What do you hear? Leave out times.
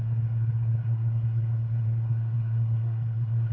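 A steady low hum over the bubbling of a pot of soup at the boil.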